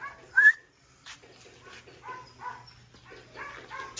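A dog giving a series of short high whines, a louder rising one about half a second in, then a run of softer ones.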